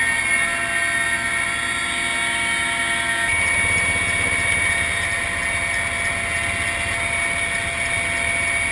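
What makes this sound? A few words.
aircraft engine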